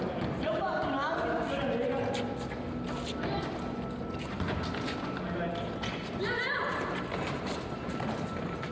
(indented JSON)
{
  "title": "Campiello Pisani, Venezia VE, Italy - Campiello Pisani",
  "date": "2022-09-17 14:00:00",
  "description": "Kids playing football in the campo outside the conservatory of Venice.\nTascam portable recorder + Soundman OKM",
  "latitude": "45.43",
  "longitude": "12.33",
  "altitude": "9",
  "timezone": "Europe/Rome"
}